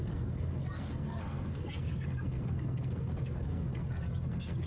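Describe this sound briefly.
Jeepney engine and road noise heard from inside the open-sided passenger cabin while riding, a loud, steady low rumble.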